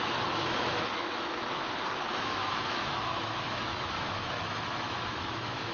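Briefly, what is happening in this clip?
Steady machinery noise.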